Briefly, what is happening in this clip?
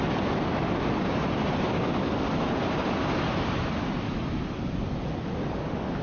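Ocean surf breaking and washing up over wet sand at the water's edge, a steady rush of water that swells and ebbs in slow surges as each wave comes in and draws back.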